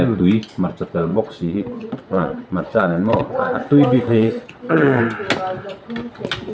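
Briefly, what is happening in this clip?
Men talking over a meal.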